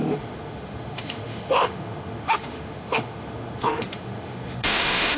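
Red fox giving short, high yips, about five spaced over four seconds, after a brief laugh. Near the end a loud burst of hiss cuts in for about half a second.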